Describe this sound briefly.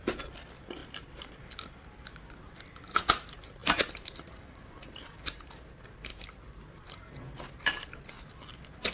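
Close-miked eating sounds from a meal of fufu and okra soup with crab: chewing broken by many sharp, irregular crunches and clicks, coming in clusters.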